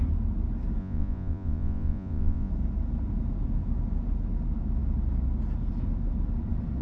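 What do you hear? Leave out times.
Vehicle engine idling steadily, heard from inside the cab.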